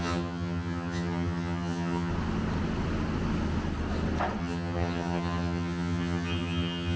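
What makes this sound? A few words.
excavator engine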